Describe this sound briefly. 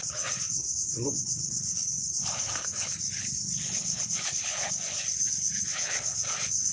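Steady, high-pitched chorus of insects, with irregular short noises close by.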